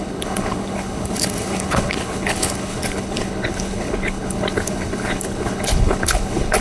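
A person chewing and biting cheesy bread close to a headset microphone: soft mouth noises with scattered sharp clicks, the loudest about one and a half seconds in and a few more near the end.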